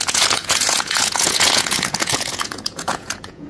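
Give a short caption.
Clear plastic candy wrapper crinkling and tearing as it is opened by hand: a couple of short rustles.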